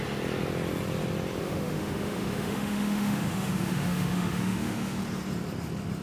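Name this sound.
engine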